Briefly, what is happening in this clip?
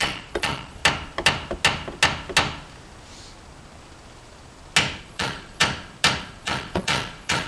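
Hammer blows on a screwdriver driven into the rusted seam between a 1997 Ford Ranger's front spindle and its steering knuckle, metal on metal, to break the seized spindle loose.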